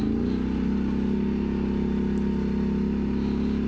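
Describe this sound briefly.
ATV engine running at steady throttle while riding.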